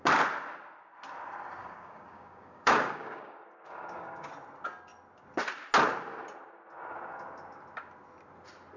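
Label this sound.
pistol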